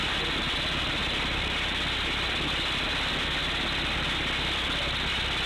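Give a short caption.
Air hammer drilling down through solid rock for a power-pole hole, its exhaust air blasting rock dust out of the hole: a loud, steady noise with no letup. The drill truck's engine runs underneath.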